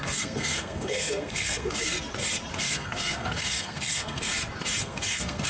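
Handheld julienne peeler shredding a raw carrot in quick, even strokes, about three a second, each a short scraping rasp.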